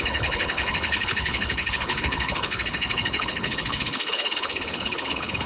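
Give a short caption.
A 16mm-scale Roundhouse live-steam model of a Vale of Rheidol locomotive running, its exhaust a rapid, even, hissing chuff.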